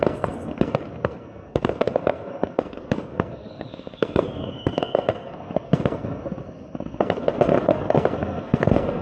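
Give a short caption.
Fireworks display: aerial shells bursting in quick succession, dense booms and crackling throughout.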